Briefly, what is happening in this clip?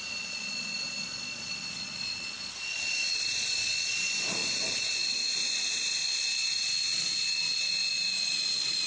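Cordless drill spinning a wire wheel brush against a rusty steel gear to clean it: a steady high motor whine with the hiss of the wire bristles scrubbing metal.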